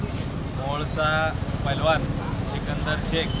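Men's voices talking at close range over a steady low rumble of street noise.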